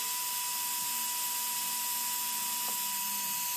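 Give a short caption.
Ryobi cordless drill running at a steady speed with a small bit, boring pilot holes into a thin strip of wood. It runs in three long stretches with an even whine, stopping briefly between them.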